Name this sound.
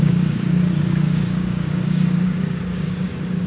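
vehicle engine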